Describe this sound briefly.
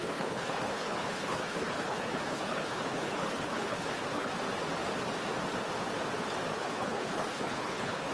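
Fast Alpine mountain river running high with snowmelt, rushing over boulders in a steady white-water roar.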